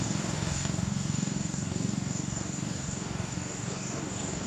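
A steady low engine-like hum with a fine even pulse, and a thin high steady tone over it.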